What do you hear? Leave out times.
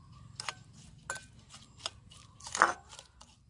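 Metal spoon clinking and scraping against a ceramic plate while mixing chopped spring onions into a seasoning.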